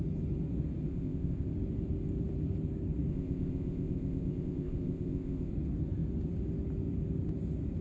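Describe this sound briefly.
Airbus A320neo cabin noise in flight during descent: a steady roar of engines and airflow with a constant low hum.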